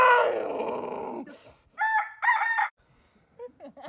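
A loud, drawn-out human yell of pain, falling in pitch, as a wax strip is ripped off on the count, then two short high shrieks about two seconds in.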